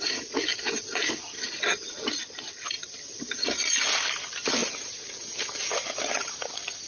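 A wooden-handled digging tool scraping and knocking against charred wood and dry soil as it rakes inside a hollow in a burnt tree stump: a string of short scrapes and clicks, loudest about four seconds in as a land snail is dragged out of the hole. A steady high insect drone sits behind.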